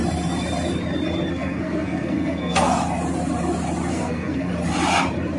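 Giken hydraulic press-in sheet piler at work: a steady low machine hum from its hydraulic drive, with two short hissing rushes, about two and a half and four and a half seconds in.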